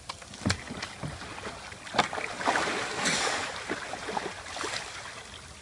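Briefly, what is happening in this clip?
Kayak Eskimo roll.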